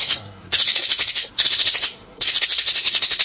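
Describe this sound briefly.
Sparrows chirping loudly in a dense, rapid, unbroken stream of high chirps with short breaks: a sparrow lure call of the kind played to draw sparrows into a trap.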